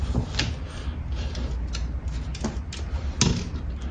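A microfiber towel wiping a car's rear side-marker lens, faint rubbing with a few light clicks and taps over a low steady hum.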